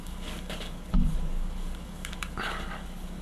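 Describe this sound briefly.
Hands rummaging among small items on a desk.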